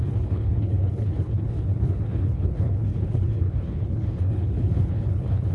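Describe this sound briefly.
Embraer 190 airliner's twin GE CF34 turbofans at full takeoff power, heard inside the cabin as a loud, steady low rumble through the takeoff run and lift-off.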